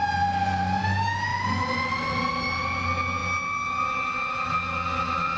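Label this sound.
siren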